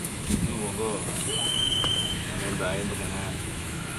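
Steady traffic noise from a busy road, with faint voices talking in the background. A single high steady tone sounds for about a second, starting about one and a half seconds in.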